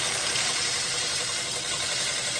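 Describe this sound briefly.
Wood lathe spinning a walnut bowl.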